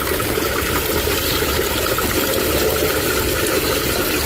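Small stream trickling steadily over rocks, faint and even.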